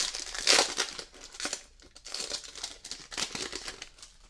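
Foil wrapper of a 2018 Donruss Optic basketball card pack crinkling in several bursts as it is torn open by hand and the cards are pulled out, growing quieter near the end.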